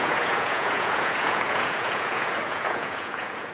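Audience applauding, dying away steadily over the few seconds.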